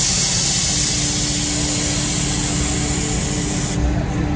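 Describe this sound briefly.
Three loud bursts of hiss, like compressed air being let out.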